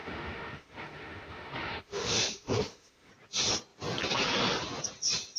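A person breathing and sniffing close to a microphone: short, irregular puffs of breath, a few of them sharper and louder.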